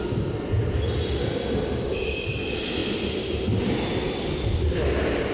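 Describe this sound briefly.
Reverberant squash court between rallies: a steady low rumble of the hall.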